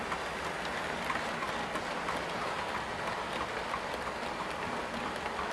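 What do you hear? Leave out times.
Model trains running on a layout: a steady rumble of small wheels on the track with scattered clicks as the wheels cross rail joints and points.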